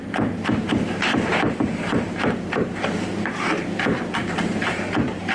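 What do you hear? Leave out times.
Kitchen knife chopping a fresh chilli finely on a plastic chopping board.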